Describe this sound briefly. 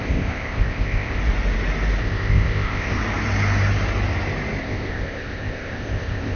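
Road traffic: cars passing on the street, a steady noisy roar that swells and fades as vehicles go by.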